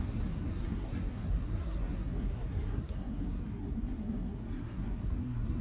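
Steady, loud low rumble with no clear tone, typical of wind buffeting the camera microphone outdoors, mixed with traffic noise.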